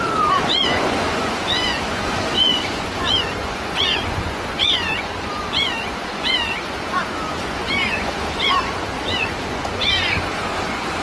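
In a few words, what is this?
animal call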